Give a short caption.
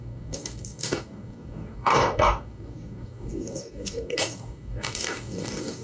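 Wrapping on a board-game component crinkling and tearing as it is unwrapped by hand.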